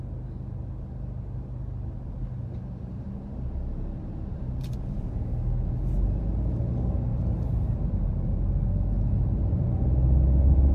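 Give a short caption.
Car driving.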